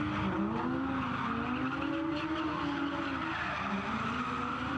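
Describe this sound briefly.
Two drift cars in a tandem drift, their engines revving up and down while the tyres squeal and skid.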